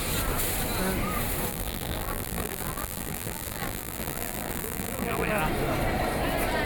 Guangqi Road, Shanghai - in the market
Walking through the Street, Traffic Sound, Walking through the market, Walking inside the old neighborhoods, Binaural recording, Zoom H6+ Soundman OKM II
Shanghai, China, 29 November, 10:05